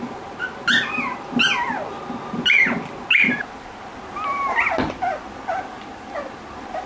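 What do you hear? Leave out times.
Three-week-old Australian Labradoodle puppies whimpering and yipping.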